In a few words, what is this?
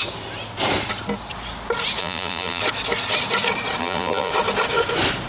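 wood scraper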